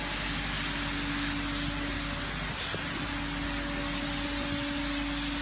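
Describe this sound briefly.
Line-X polyurea spray rig running steadily: a constant machine hum under the hiss of the spray gun applying coating.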